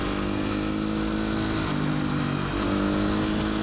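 Dirt bike engine running as the bike is ridden along a road, with a steady note. About two seconds in, the engine note dips for under a second, then picks up again.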